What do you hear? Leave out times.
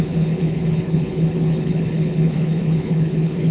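Steady low drone of an airliner cabin on the ground after landing.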